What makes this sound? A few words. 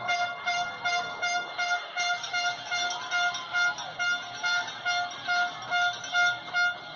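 air horn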